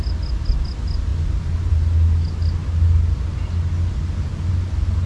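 A steady low rumble, with a quick run of five high chirps near the start and two more about halfway through.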